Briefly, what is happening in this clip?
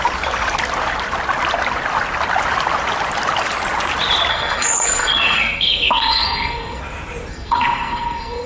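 A stream running and babbling, with small birds chirping and whistling over it.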